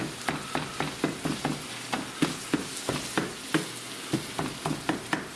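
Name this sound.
frying pan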